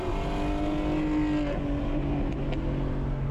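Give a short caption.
Nissan Skyline R32 GT-R's RB26DETT twin-turbo straight-six heard from inside the cabin while cruising, its engine drone slowly rising and falling in pitch with road speed.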